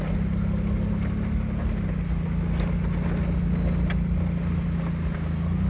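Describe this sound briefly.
Vehicle engine and tyres on a rough dirt and gravel road, heard from inside the cabin. The engine note rises and falls with the throttle, and there are a few sharp knocks and rattles from the bumpy track.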